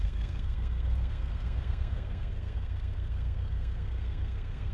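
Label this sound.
aircraft engine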